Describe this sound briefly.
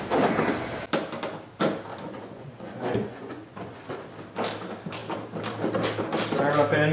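Irregular clicks, scrapes and knocks of hand work on a car's plastic bumper cover and fender: a bolt and a small hand tool being worked into the fender at the wheel well.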